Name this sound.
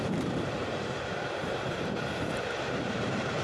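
train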